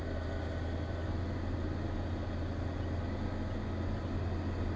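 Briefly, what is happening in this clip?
John Deere 7800 tractor's six-cylinder turbo diesel engine running steadily with a deep, even drone, heard from inside the cab.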